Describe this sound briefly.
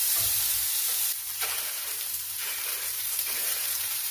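Diced potatoes and sausage frying in a pan, sizzling steadily.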